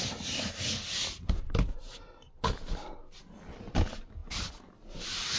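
Hands rubbing and sweeping across the quilted fabric of a padded car back-seat extender, a dry scuffing rustle in several strokes, with a few dull thumps as the padding is pressed down, the strongest about one and a half seconds in.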